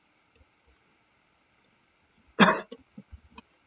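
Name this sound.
cough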